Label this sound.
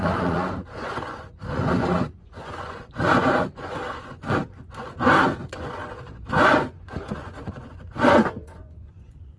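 hand saw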